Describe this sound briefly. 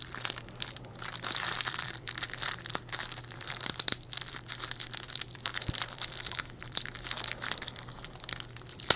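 Plastic packaging crinkling and tearing as it is pulled open by hand, a run of irregular crackles and sharp clicks with a few longer stretches of crinkling.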